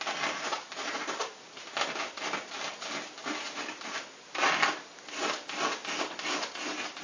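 Pencil scratching on a stretched canvas in short repeated sketching strokes, with one louder stroke about four and a half seconds in.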